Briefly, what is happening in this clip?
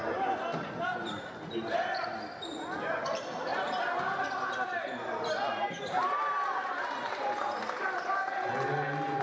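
Basketball dribbled and bouncing on a hardwood gym floor during play, under steady talk from nearby spectators, in the reverberant space of a large gymnasium.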